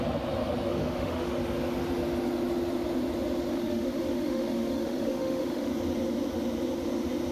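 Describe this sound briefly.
LNER InterCity 225 electric train rolling slowly past on the platform line.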